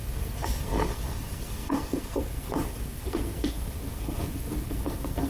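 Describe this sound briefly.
Hand screwdriver driving screws into the amplifier box cover, giving irregular small clicks and ticks.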